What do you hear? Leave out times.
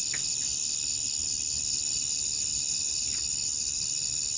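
Chorus of night insects.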